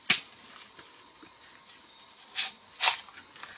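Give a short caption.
Dry bamboo cracking and snapping as stems are broken and stepped on.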